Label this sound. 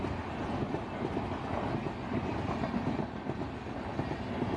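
passenger train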